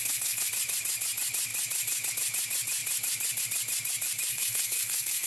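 Handmade V-twin steam engine running on compressed air, its exhaust giving a rapid, even beat of hissing puffs at a steady speed.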